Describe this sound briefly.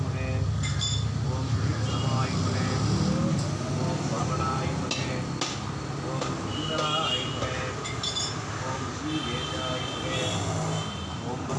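A Hindu priest chanting Sanskrit archana mantras continuously, over a steady low rumble of background traffic, with a few short clicks or knocks.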